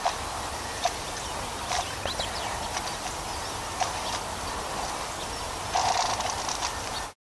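Pond ice under a person standing on it, giving scattered sharp clicks and cracks over a faint background, with a quick run of them about six seconds in. The sound cuts off suddenly just before the end.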